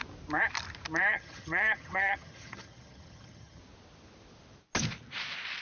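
Four short, wavering vocal calls, then a single hunting-rifle shot about four and a half seconds in, with its echo rolling back off the hills.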